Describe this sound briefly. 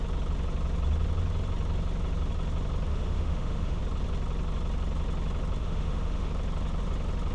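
Off-road vehicle's engine idling steadily while the vehicle stands still.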